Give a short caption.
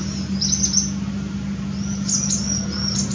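Olive-backed sunbird calling: a rapid, continuous run of high, sharp chirps, many notes sliding downward, over a steady low hum.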